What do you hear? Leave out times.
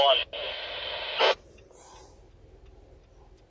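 Fire-department two-way radio traffic.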